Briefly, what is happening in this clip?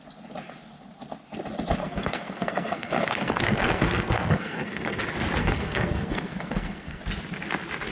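E-mountain bikes riding down a rough forest singletrack: tyres rolling over dirt, roots and stones, with irregular knocks and rattles from the bikes, in loud stretches that rise and fall as the ride goes on.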